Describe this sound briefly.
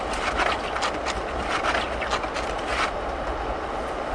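Steady road and tyre noise inside a V8 Mercury Grand Marquis driving on packed snow, with a low rumble and scattered short clicks and knocks.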